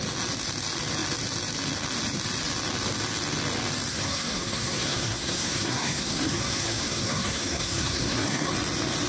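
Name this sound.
MIG welder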